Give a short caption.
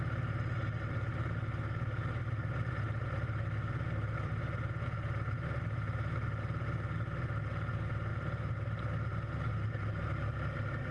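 Triumph Thunderbird Storm's 1700 cc parallel-twin engine running at a steady cruise, a constant low drone that holds an even speed without revving up or down.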